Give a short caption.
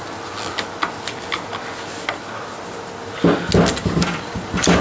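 A reassembled one-barrel carburetor being handled on a towel-covered bench: a few faint clicks and taps.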